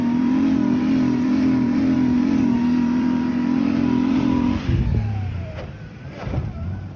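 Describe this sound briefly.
Ford Explorer's engine revving hard and held at high revs under heavy load as the SUV claws up a steep, rutted dirt climb.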